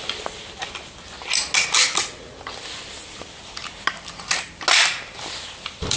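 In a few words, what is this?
air rifle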